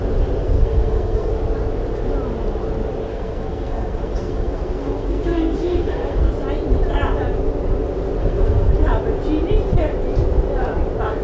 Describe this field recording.
atmosphere of Augsburger Stadtmarkt